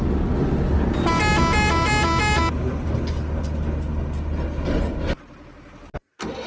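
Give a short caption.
Recorded truck engine running and revving.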